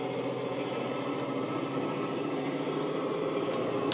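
Model Class 68 diesel's DCC sound decoder playing a steady diesel engine sound through a large EM2 speaker, with a few clicks from the coach wheels on the track, one sharper click near the end.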